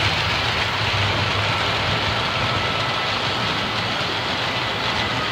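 H0-scale Märklin model trains running on the layout's track: a steady rolling rumble with a faint thin whine.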